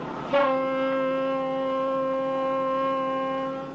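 A ship's horn sounding one long blast of about three and a half seconds, starting abruptly about half a second in. It holds a single steady pitch with many overtones.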